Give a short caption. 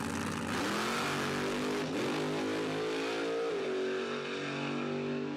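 Chevrolet Vega drag car's engine running at the starting line with a steady, loud idle.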